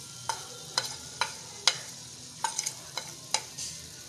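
A metal spoon tapping and scraping chilli powder off a china plate into an aluminium pot, about nine sharp clicks at uneven intervals. A faint sizzle of tomatoes and onions frying in oil runs underneath.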